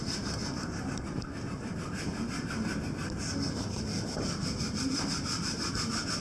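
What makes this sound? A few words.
scrubbing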